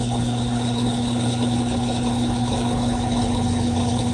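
Pandjiris Model 30-6 welding positioner's electric tilt drive running steadily as the table tilts, a constant motor hum with a higher steady whine from the gearing.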